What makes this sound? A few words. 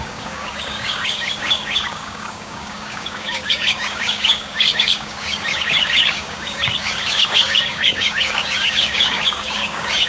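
animal calls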